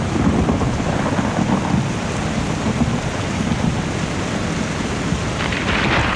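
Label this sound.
thunderstorm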